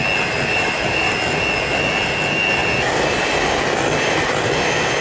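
Handheld electric mixer whining steadily as its beaters whip chilled crème pâtissière in a glass bowl until smooth. Its pitch drops a little about two and a half seconds in.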